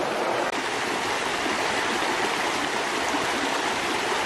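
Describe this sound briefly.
Rocky stream rushing over small cascades: a steady, fairly loud rush of water, with a few faint clicks.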